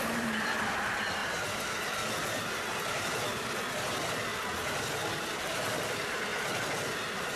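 An Amtrak electric passenger train, an ACS-64 locomotive hauling a line of coaches, passes close at speed. It makes a continuous rush of wheels on the rails and wind, loudest about half a second in as the locomotive goes by, then steady as the coaches stream past.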